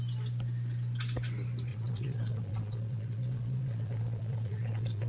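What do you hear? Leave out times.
Aquarium filter running in a turtle tank: a steady low pump hum, with water dripping and trickling back into the tank in scattered small splashes.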